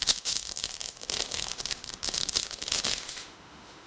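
Crinkling and crackling of a foil trading-card pack wrapper as the cards are pulled out, stopping about three seconds in.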